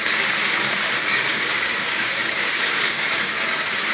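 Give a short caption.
Wooden slats of a dog slat mill rattling steadily as a dog runs on it, a fast, even clatter with no break.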